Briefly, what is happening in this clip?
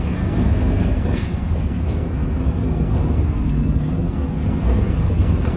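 Scania K230UB city bus heard from inside the cabin while under way: the rear-mounted nine-litre five-cylinder diesel running with a steady low rumble under road and body noise, and whining tones that slide up and down in pitch as the bus changes speed.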